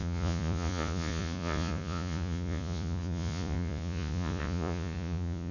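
Wind buffeting an ice-fishing tent: a steady low rumble with scattered light ticks and taps on the fabric.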